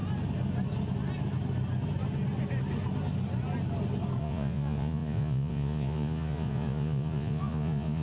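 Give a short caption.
Turbocharged drag-race Nissan pickup's engine idling loudly and steadily.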